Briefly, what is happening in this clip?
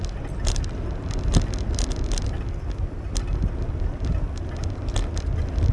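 Bicycle riding along a concrete alley: a steady low rumble of tyre and wind noise on the microphone, with frequent clicks and rattles as the bike rolls over pavement joints and cracks.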